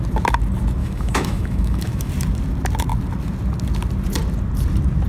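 A dog gnawing on a dried veal shin bone: scattered sharp crunches and clicks of teeth on bone, over a steady low rumble.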